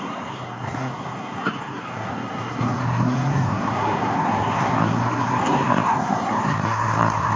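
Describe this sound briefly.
Kubota M6240SUH tractor's turbo-diesel engine running through an aftermarket exhaust, its speed rising and falling several times. A turbo whistle rises and falls with it.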